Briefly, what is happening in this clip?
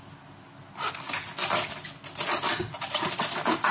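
Plastic cling film crinkling and rustling as it is pulled off the roll and stretched over a bowl.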